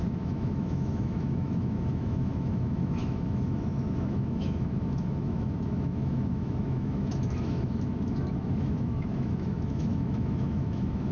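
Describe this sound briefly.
Steady low cabin rumble inside an Airbus A350-900 taxiing on the ground, with its Rolls-Royce Trent XWB engines at idle and a faint steady whine on top.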